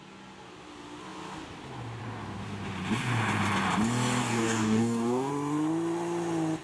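BMW M3 rally car approaching on a gravel stage and passing close by, its engine note revving up and down and growing steadily louder. Gravel sprays from the tyres with a hiss in the middle as the car slides through the bend. Near the end the engine note breaks off briefly, then picks up again.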